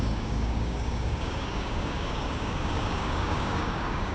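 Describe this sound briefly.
City street ambience: steady road traffic noise with a low rumble.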